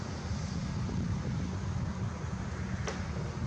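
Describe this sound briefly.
Wind rumbling on the microphone over a Volvo excavator at work. Wooden framing cracks and snaps several times.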